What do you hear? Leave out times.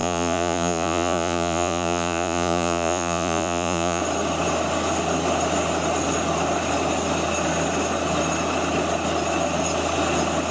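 Truck-mounted borewell drilling rig running steadily while drilling, with muddy water and cuttings blowing up out of the bore around the drill pipe.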